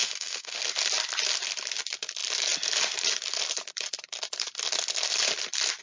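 A diamond painting kit's clear plastic packaging crinkling and crackling as it is handled, with a sharper crackle about three seconds in.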